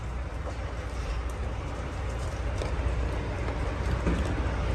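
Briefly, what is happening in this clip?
Steady low rumble of a diesel truck engine idling, growing gradually louder, with a few light clicks and knocks from handling the cap of a plastic water tank.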